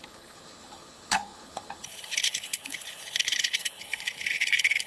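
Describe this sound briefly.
Screwdriver turning out the screws that hold the circuit board in the amplifier chassis.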